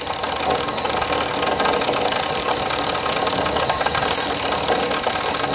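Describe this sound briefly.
Cordless drill boring a 3/4-inch hole through a wooden board, the motor running steadily as the bit chews through the wood, with a thin whine.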